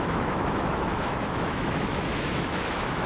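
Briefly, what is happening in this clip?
Steady, loud wind noise buffeting the microphone of a moving motorbike, with the rush of the ride underneath.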